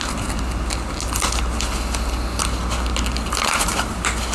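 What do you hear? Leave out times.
Foil Pokémon card booster pack wrapper crinkling as it is handled and pulled at, with scattered sharp crackles.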